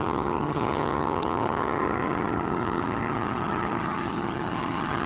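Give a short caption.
Paramotor engine and propeller droning overhead, its pitch shifting as the throttle changes.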